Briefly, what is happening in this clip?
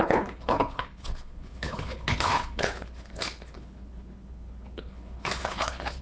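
Clicks, clatter and rustling of a clear plastic thermal-paste kit case being opened and its syringe and small tubes handled.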